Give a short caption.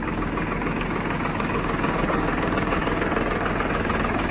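Tractor's diesel engine running steadily, driving a water pump.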